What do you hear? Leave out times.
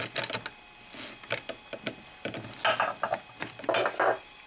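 Bench drill press running steadily while an abrasive strip is rubbed against its spinning spindle.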